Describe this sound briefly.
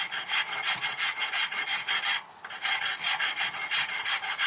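Hand file rasping in quick back-and-forth strokes in a slot in a steel fly cutter body held in a vise, deepening the slot.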